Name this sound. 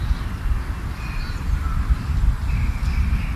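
birds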